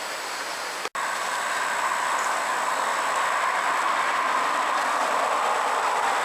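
Steady outdoor hiss with no clear single source. It swells somewhat through the middle and eases near the end, with a brief dropout about a second in.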